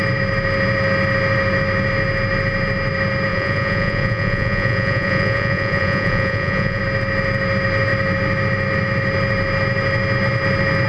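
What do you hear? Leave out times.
Helicopter in cruise flight heard from inside the cockpit: a steady rotor and engine rumble with a constant high whine.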